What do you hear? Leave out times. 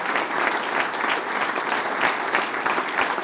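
Large audience applauding steadily and loudly, with many individual hand claps close to the microphone.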